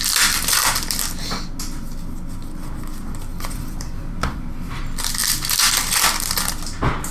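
Foil wrapper of a hockey card pack being torn open and crinkled by hand, in short bursts about half a second in and again in the last couple of seconds.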